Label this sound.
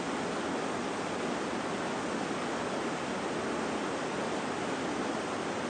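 creek rapids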